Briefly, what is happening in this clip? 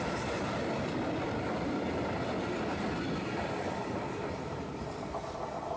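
Ol49 steam locomotive hauling a passenger train, approaching and growing steadily louder.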